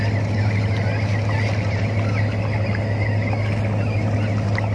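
A steady low mechanical hum under outdoor background noise, with a few faint chirps and ticks.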